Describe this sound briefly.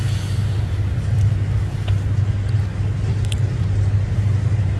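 A steady low rumble that runs unbroken, with a few faint ticks and no voices over it.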